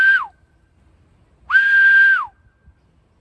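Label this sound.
whistle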